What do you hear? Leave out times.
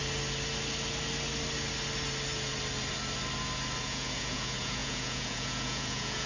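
Sawmill band saw cutting through a large teak log: steady, continuous machine noise with a motor hum underneath and faint tones that drift slightly up and down.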